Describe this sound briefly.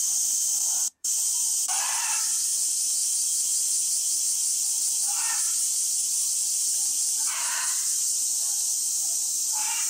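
Loud, steady cicada chorus, a high shrill buzzing drone.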